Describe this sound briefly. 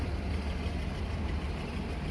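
Diesel engine of a self-propelled combine harvester running with a steady low rumble as it drives past, towing its header trailer.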